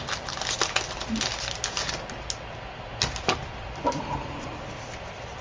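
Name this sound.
card pack wrapper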